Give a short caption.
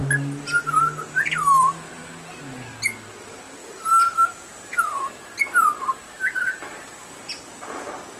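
Pied butcherbird singing: a long run of short, clear, fluting whistled notes that glide up and down, delivered in quick phrases with brief pauses between them.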